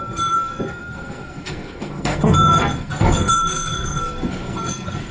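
A calf drinking water from a plastic bucket, slurping and sucking at the surface, with a louder noisy sound about two and a half seconds in.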